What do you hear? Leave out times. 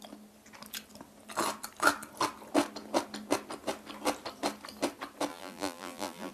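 Close-miked eating of jjajang instant black-bean noodles: chewing with many small wet mouth clicks.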